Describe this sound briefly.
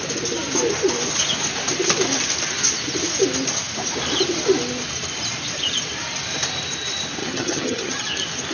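A flock of domestic pigeons cooing continually, many birds overlapping, with scattered light clicks.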